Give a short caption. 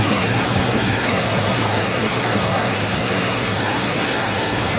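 A few sharp clicks and knocks of a folding camp chair's frame poles being seated into the corner pockets of its fabric seat, over a steady rushing background noise with a faint low hum.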